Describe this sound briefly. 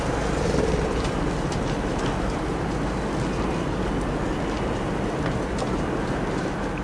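Steady background noise with a low rumble and a few faint clicks.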